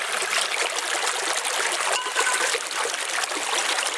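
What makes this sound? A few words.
stream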